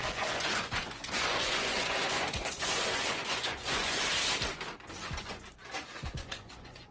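A large sheet of white paper crinkling and rustling as it is handled close to the microphone. It is loudest for the first four and a half seconds, then eases into lighter rustles and taps.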